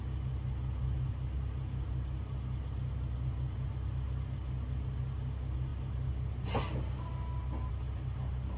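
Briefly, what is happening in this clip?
Semi truck's diesel engine running with a steady low rumble.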